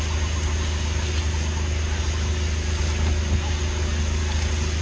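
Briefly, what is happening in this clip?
A steady low motor hum, like an engine running without change.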